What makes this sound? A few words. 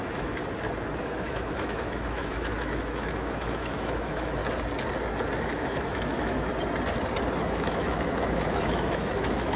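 model train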